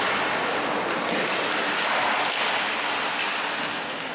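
Ice hockey game sounds in an arena: a steady rush of noise with a few sharp knocks of sticks, puck or boards.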